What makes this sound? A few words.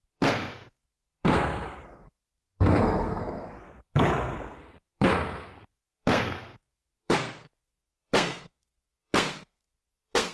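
drum sample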